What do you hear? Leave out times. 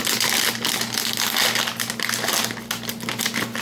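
Hen of the Woods kettle cooked potato chip bag crinkling as it is torn open and pulled apart.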